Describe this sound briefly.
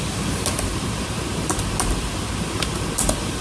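About five faint, unevenly spaced key taps on a laptop keyboard as an address is typed slowly.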